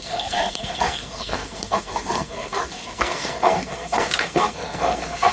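German shepherd pawing at loose dirt and a frisbee, with irregular scrapes and taps, while panting.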